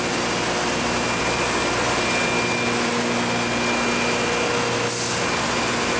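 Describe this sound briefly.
Dry ice production machinery running steadily: a loud, even hiss with a humming tone that swells and fades at intervals.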